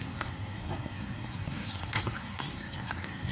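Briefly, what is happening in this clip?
Goats butting heads: sharp cracks of horns and skulls knocking together.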